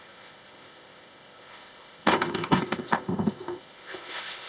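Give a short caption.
Small objects being handled and knocked about on a desk, in three short spells of clattering and rubbing.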